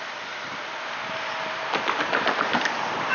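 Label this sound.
train horn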